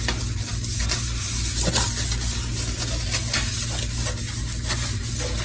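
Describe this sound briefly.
Sponge scrubbing a stainless steel sink coated in scouring powder and foaming cleaner.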